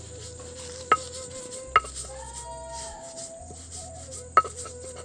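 Stone pestle crushing and grinding dry roasted flakes in a stone mortar, with four sharp knocks of stone on stone.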